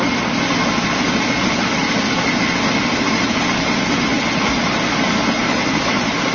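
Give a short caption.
Electric food processor motor running steadily, blending a soaked-cashew and coconut cheesecake filling until smooth, with a steady high whine over a low hum.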